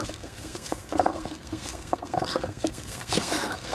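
A lifter working through a set of banded close-grip barbell bench presses: breathing and the noise of the loaded bar and rack, coming in irregular bursts.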